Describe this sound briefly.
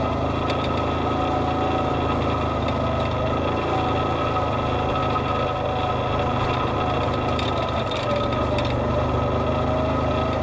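Engine of an off-road vehicle running at low, steady speed on a rough dirt trail, its pitch wavering gently up and down with the throttle, with a steady high whine over it and faint rattles from the bumpy ground.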